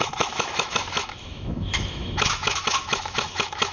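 Airsoft rifle firing two quick strings of shots, about seven a second, each string lasting about a second and a half with a short pause between them.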